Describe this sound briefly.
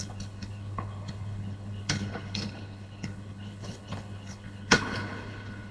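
Light clicks, taps and knocks of electrical wires and a plastic socket being handled and pushed into a plastic wall box, irregular.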